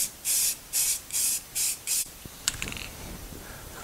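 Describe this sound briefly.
Rust-Oleum aerosol spray-paint can spraying in short bursts: one quick spray.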